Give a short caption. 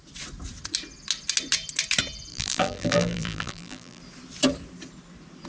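Scattered light clicks, taps and small metallic rattles of hand work on wiring: a screwdriver and wire terminals being handled against a painted steel panel.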